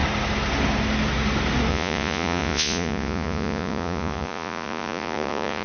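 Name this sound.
truck horn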